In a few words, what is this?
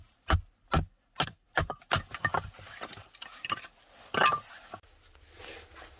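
kindling splitting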